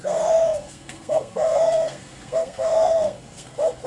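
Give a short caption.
A silver-coloured spotted dove (terkukur) cooing in a steady series.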